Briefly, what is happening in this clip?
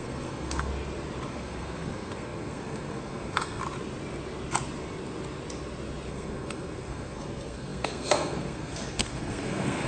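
Small hard plastic clicks and taps as a USB charging cable is plugged into a spy watch's camera module and the module is handled and set down on a table; a handful of separate clicks.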